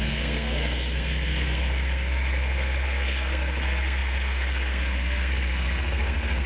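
Steady low rumble of wind on the microphone and road noise from a moving motorcycle at a constant speed.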